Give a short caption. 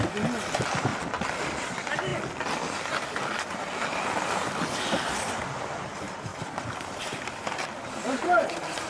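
Sounds of an outdoor ice hockey game.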